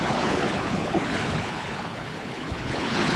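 Steady rush of sea water and wind aboard a sailing catamaran under way, with wind buffeting the microphone.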